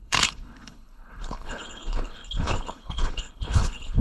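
Footsteps crunching on a gravel hiking trail, about two steps a second in the second half. From about one and a half seconds in, a high pulsing tone comes and goes over the steps.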